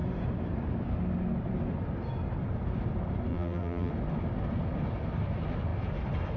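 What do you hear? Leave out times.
Baldwin S12 diesel switcher locomotive running with a steady low rumble.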